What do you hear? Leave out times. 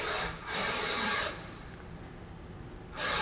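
ClearPath integrated servo motor spinning a ball screw at up to about 3,500 RPM, driving a linear-stage carriage in rapid traverses.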